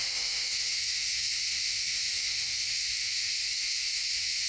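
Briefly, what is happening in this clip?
Cicadas singing in a steady, high, rapidly pulsing drone, with soft breaths of a breathing exercise, drawn in through the teeth and let out through the nose, heard a few times beneath it.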